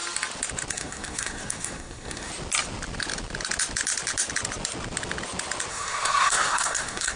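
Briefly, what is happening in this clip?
Small metal parts of a balance scale's frame clicking and tapping as they are fitted by hand: scattered light clicks and clinks, with a handful of sharper ones spread through.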